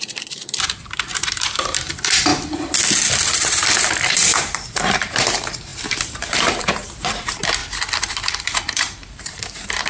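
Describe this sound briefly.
Irregular metallic clicks and clinks of a 10 mm wrench working bolts loose, with small metal parts being handled, in scattered quick strokes and short busy spells.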